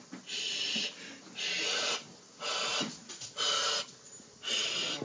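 A person voicing a washing machine's wash cycle by mouth: rhythmic breathy swishing sounds, about one a second.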